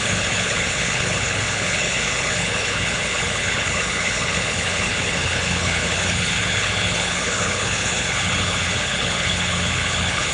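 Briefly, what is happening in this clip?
Small craft heat gun running steadily, its fan blowing with an even hiss over a low hum, used to pop bubbles in freshly poured epoxy resin.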